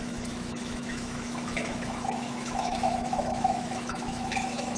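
Bourbon poured from a bottle into a glass pint canning jar, the jar filling, growing louder about two seconds in. A steady low hum runs underneath.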